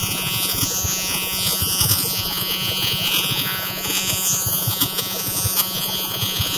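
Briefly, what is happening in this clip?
Manual lens grooving machine's motor hum and spinning wheel, with the gritty, scraping grind of a plastic spectacle lens edge held against it to cut the groove.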